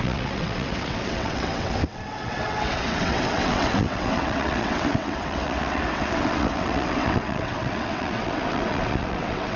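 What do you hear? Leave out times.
City street traffic on rain-wet roads: a steady wash of passing cars and tyre noise.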